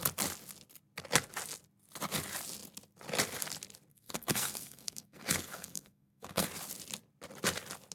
Footsteps Walking On Gravel Stones Slow Pace
Loose, Snow, Outdoors, Concrete, Gravel, Sneakers, Path, Trainers, slow-speed, Sand, Running, Clothing, Rock, Footsteps, Road, Stone, Pavement, Man, Asphalt, Beach, Shoes, Boots, slow-pace, Trousers, Fast, Stones